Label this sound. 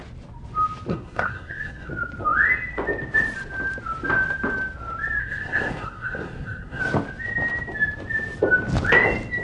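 whistling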